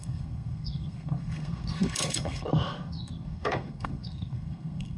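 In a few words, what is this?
fish splash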